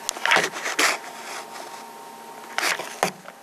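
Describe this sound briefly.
Handling noise from a hand-held camera being moved: scattered clicks and taps with short rubbing swishes.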